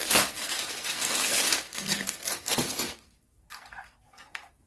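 Clear plastic wrapping crinkling and crackling as it is pulled off a stainless-steel rotating spice rack. The noise stops suddenly about three seconds in, followed by a few brief, fainter rustles.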